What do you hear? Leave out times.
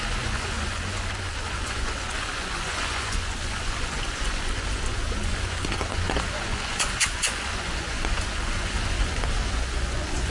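Steady rain falling on a wet street and pavement: an even hiss with a low rumble underneath.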